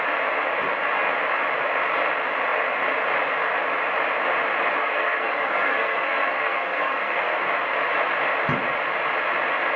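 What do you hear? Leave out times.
Medium-wave AM radio receiver giving steady hiss and static with no programme audible.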